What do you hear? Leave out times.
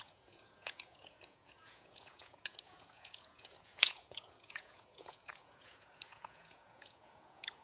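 Close-miked mouth eating sounds: wet clicks and smacks of lips and tongue while chewing, in short, irregular snaps.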